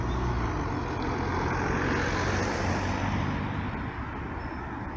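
Tour coaches' diesel engines running low, with a vehicle driving past close by: its rushing noise swells to a peak about two and a half seconds in, then fades.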